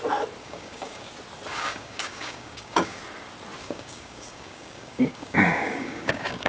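Scattered light clicks, taps and rustles of things being handled at a workbench, with a louder scraping rustle about five and a half seconds in followed by a quick run of sharp clicks.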